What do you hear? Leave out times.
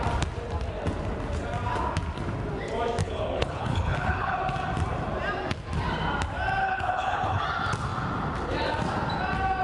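Volleyballs being hit and bouncing on a sports-hall floor, many sharp thumps at irregular intervals, with indistinct chatter of young players throughout.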